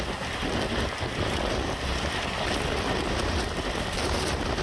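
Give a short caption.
Express passenger train running at speed, heard from an open coach doorway: a steady loud rumble of the coaches with constant clatter of wheels on the rails, and wind buffeting the microphone.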